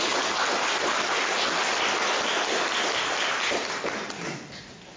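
Audience applauding, steady at first, then fading over the last second or so.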